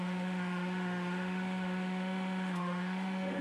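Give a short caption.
John Deere 2210 sub-compact tractor's three-cylinder diesel engine running steadily under load as its front loader works a rotted apple stump out of the ground.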